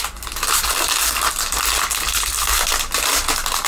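Foil wrapper of a 2019-20 SP Game Used hockey card pack crinkling in the hands as it is worked open, a continuous run of irregular crinkles.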